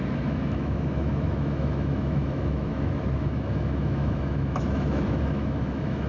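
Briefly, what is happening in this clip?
Car engine and tyre noise heard from inside the cabin while driving slowly: a steady low hum, with three brief hissing rushes spread through it.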